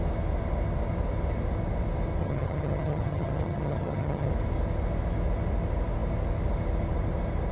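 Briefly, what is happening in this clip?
Diesel-electric locomotive's 12-cylinder EMD 645 engine idling with a steady drone.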